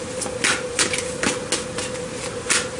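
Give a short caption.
Tarot deck being shuffled by hand: a run of irregular short card clicks, with a faint steady hum beneath.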